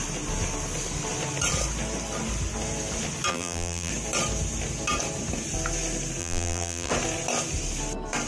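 Shredded cabbage, carrot and beans sautéing in oil in a steel kadai with a steady sizzle, while a steel ladle stirs and scrapes the pan, knocking against it with sharp clinks about seven times.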